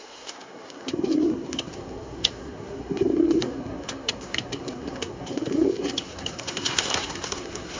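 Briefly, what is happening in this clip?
Donek pigeons cooing.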